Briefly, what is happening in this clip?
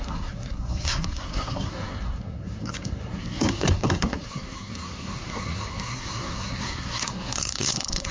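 Knocks and thumps on a plastic fishing kayak's hull and fittings as a freshly caught fish is handled and stowed.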